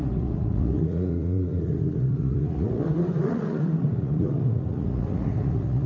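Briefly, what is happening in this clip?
2019 Honda CBR650R's inline-four engine through a Mivv GP Pro aftermarket exhaust.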